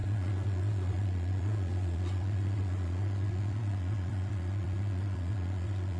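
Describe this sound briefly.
Mini benchtop polishing machine running, its spindle motor and dust-suction fan making a loud, steady low hum.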